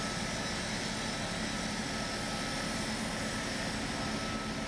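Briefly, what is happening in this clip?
Automatic reciprocating single-side sawing machine running steadily as it saws a log on its carriage, with a steady motor hum under dense cutting noise.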